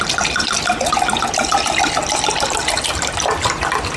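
Rosé wine poured from a bottle into a stemless glass tumbler: a steady stream splashing and gurgling into the glass as it fills.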